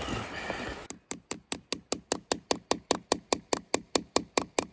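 Quick, evenly spaced hammer taps, about five a second, driving a nail into a tree trunk, starting about a second in.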